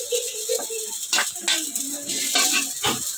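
Metal spoon scraping vermicelli out of a steel kadhai and serving it onto a plate, with four sharp clinks of spoon on metal in the middle and later part.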